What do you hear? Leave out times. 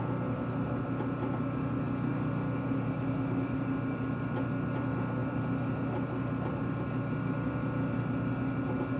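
Metalworking machine tool running steadily, making a constant hum with several steady whining tones, as it takes a cut.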